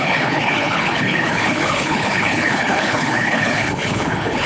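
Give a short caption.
Howrah Rajdhani Express coaches passing at speed close by: a loud, steady rumble of wheels on rail, with clatter as the wheels cross the rail joints.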